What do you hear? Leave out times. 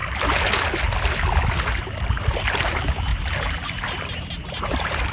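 People wading through floodwater, the water sloshing and splashing around their legs with each step, over a low rumble.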